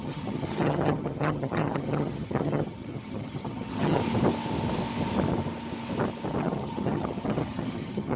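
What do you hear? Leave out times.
Mercury Verado 300 hp V8 outboard running steadily at high speed, its constant engine tone under heavy wind buffeting on the microphone and water rushing along the hull, swelling and easing irregularly.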